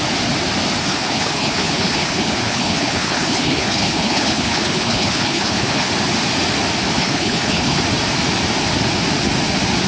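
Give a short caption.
River water pouring over a concrete weir and churning in whitewater around the bridge piers below it: a loud, steady rush.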